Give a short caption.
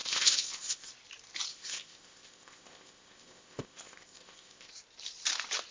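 Leafy walnut branches rustling in short, irregular bursts as hands pull at them to pick the green walnuts.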